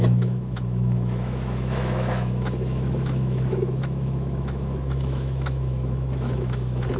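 A 2023 Ford Bronco's 2.3-litre turbo four-cylinder engine drones steadily at low speed in first gear, in four-wheel high, heard from inside the cabin. Scattered light knocks and rattles come as the truck rolls over a rutted dirt track.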